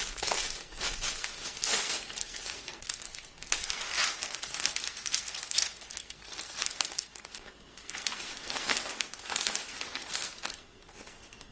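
Plastic mailer bag and paper packaging crinkling and rustling in irregular bursts as a parcel of clothes is unwrapped by hand.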